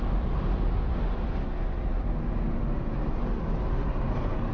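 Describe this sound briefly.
A 2023 BMW M2's twin-turbo inline-six, heard from inside the cabin under hard track driving. The engine note climbs and falls repeatedly with acceleration, braking and gear changes, over a steady low rumble.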